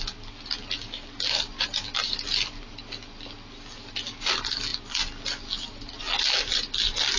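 Clear plastic bag crinkling and rustling in irregular crackles as it is handled and opened, loudest about four and a half seconds in and again near the end.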